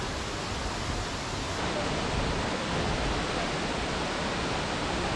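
Steady rushing of falling water from a rainforest waterfall, a little louder from about one and a half seconds in.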